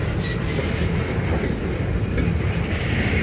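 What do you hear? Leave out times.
Freight cars of a Norfolk Southern train rolling past, wheels running on the rails with a steady low rumble.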